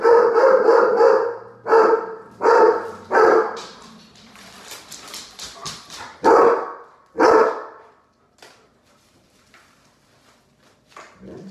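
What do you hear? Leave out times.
A dog barking loudly in repeated bouts of sharp barks.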